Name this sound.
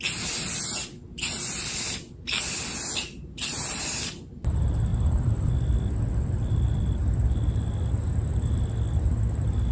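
spray can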